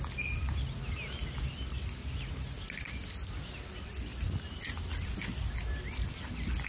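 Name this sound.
insect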